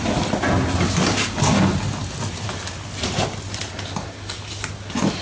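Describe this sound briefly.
Handling noise from a stiff, cold clear plastic pipe being moved and laid against a metal tank, with scattered light knocks and clicks.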